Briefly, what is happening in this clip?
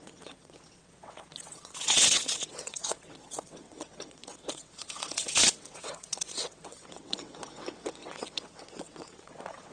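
Bites into a nori-wrapped rice ball (onigiri), the crisp seaweed crunching, with chewing and small crackles between. Four loud crunching bites.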